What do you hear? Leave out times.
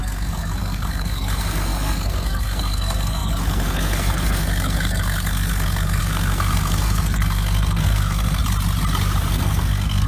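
The 2000 Mach One 314's engine runs at low speed as the boat moves off across the water.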